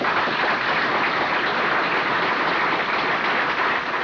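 Crowd applauding steadily; the clapping starts abruptly and fades out near the end.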